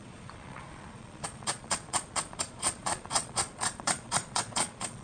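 Hobby knife blade scraping a plastic servo plug in quick short strokes, about five a second, starting a second in, scuffing the plug so the glue gets a better mechanical bond.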